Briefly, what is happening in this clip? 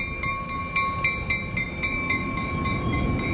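MBTA push-pull commuter train, a diesel locomotive pushing from the rear, rumbling out of the station and passing close by, with a steady high whine throughout.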